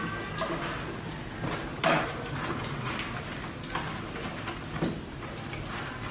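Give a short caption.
Scattered faint clicks and taps of rodents scrabbling over and against a plastic jar trap.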